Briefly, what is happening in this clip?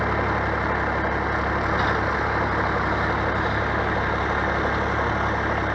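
Straight-piped Cat 3406 diesel in an International dump truck idling steadily, with the backhoe's engine running alongside.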